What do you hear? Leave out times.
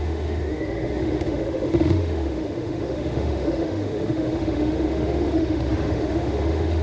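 Motorcycle engine running at low speed inside a parking garage, with a few brief throttle rises and falls over its steady note.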